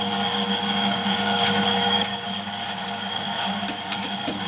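A lathe's three-jaw chuck being tightened with its chuck key on a small brass part, giving a few light metallic clicks and knocks over a steady mechanical hum.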